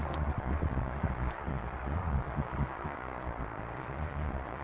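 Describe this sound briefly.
Wind rumbling and buffeting across a phone microphone outdoors, an uneven rushing noise with low thumps and some rustling.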